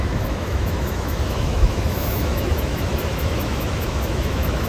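Wind buffeting the microphone with a deep, uneven rumble, over the steady wash of heavy surf breaking on the rocks below. One brief thump about two seconds in.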